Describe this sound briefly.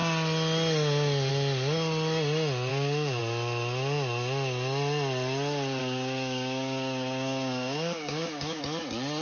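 Large Husqvarna two-stroke chainsaw cutting trembesi wood.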